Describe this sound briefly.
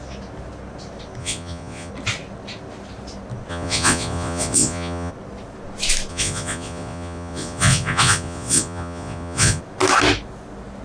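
Small magnetic balls clicking as they snap together and are set in place by hand: irregular sharp clicks.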